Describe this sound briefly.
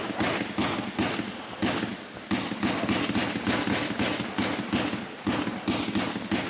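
Fireworks display.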